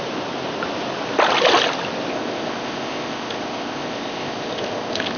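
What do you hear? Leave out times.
Water splashing at the bank in several short bursts.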